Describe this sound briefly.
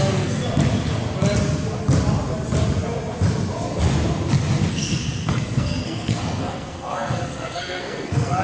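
Indistinct voices talking, echoing in a large gymnasium, with scattered thuds and knocks.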